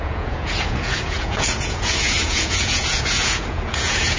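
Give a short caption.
Wire brush scrubbing the face of a hard emery millstone from a flour mill in rapid, repeated strokes, cleaning off a surface that has hardened and started to turn black from grinding damp or coarse grain.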